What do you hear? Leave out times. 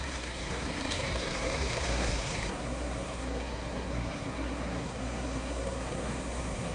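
Level-crossing warning bell ringing in rapid, even strokes.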